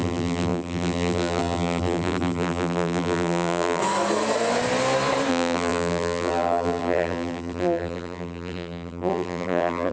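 Honda Integra DC2 engine revving hard at full throttle as the car launches and runs through a gymkhana course, its pitch rising and falling again and again with the gear changes and corners.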